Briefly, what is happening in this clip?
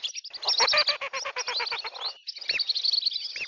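A flock of whistling ducks (belibis) calling.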